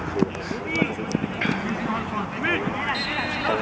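Voices of footballers calling out across the pitch during play, with a few short sharp knocks among them.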